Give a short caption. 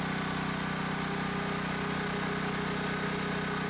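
Pressure washer running steadily while its zero-degree pencil stream cuts into clay soil.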